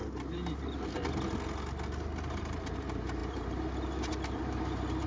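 Off-road vehicle's engine running steadily at low revs, heard from inside the cab, with a few faint clicks and rattles.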